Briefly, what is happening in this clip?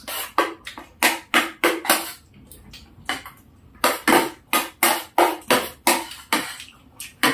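Two people eating with spoons: metal spoons clink and scrape on plates, along with chewing and lip-smacking. The sounds come as many short clicks.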